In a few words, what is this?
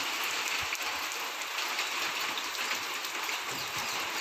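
rain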